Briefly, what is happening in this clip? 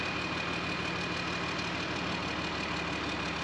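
Alvis Stalwart Mk2's turbo diesel engine running steadily while its Hiab hydraulic crane is worked, the boom lifting and slewing. A steady high whine sits over the engine, and the low engine note shifts a few times.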